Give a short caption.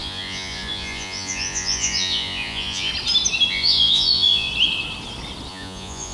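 Several small songbirds singing together, a busy overlapping run of high chirps and trills.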